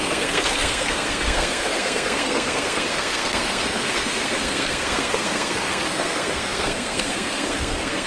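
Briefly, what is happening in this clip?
Shallow rocky stream flowing and splashing over stones, a steady rush of water, with a few soft low thumps here and there.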